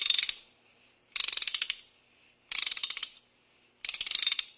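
Ratchet wrench clicking in four short runs of rapid ticks, about 1.3 seconds apart, the sound of a ratchet being worked to turn a nut.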